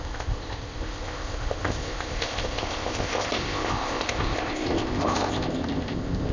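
A pickup truck driving on a dirt trail, its low engine and road rumble broken by scattered sharp clicks and knocks that come thickest about halfway through.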